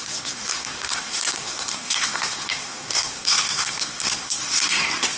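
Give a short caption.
Origami paper crinkling and rustling in the fingers as it is pinched, opened and creased: a faint string of irregular short crackles.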